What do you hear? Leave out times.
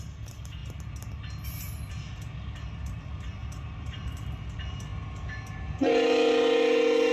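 Nathan K5HL five-chime air horn on a BNSF Tier 4 freight locomotive sounding two long blasts for the grade crossing, a loud steady chord, over a low rumble.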